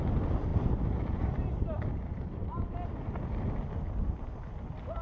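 Wind rushing over a helmet camera's microphone and the rattle and rumble of a downhill mountain bike riding fast over a dirt trail. A few short pitched sounds come through about one and a half and two and a half seconds in, and a pair near the end.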